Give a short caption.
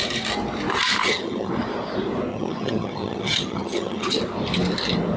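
Small spring-loaded plastic toy pistol being cocked and fired.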